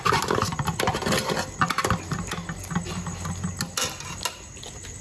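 Puppies eating from metal food pots, the pots clinking and scraping on the concrete floor in many quick clicks, thinning out near the end.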